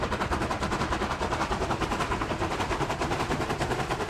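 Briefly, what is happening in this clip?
Bulleid Battle of Britain class steam locomotive 34059 working hard as it passes, its three-cylinder exhaust beating rapidly.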